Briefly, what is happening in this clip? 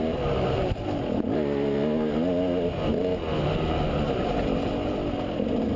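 Dirt bike engine revving up and down over and over, its pitch repeatedly rising and falling as the throttle is worked and the gears change.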